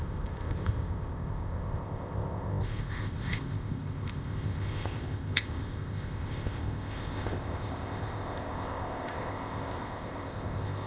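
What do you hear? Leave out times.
Steady low hum of a small boat's electric trolling motor.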